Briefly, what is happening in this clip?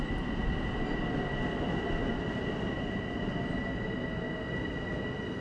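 Long Island Rail Road electric commuter train passing through a street grade crossing.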